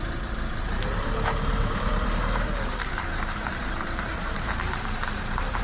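Motorhome engine running steadily at low revs as the vehicle creeps forward.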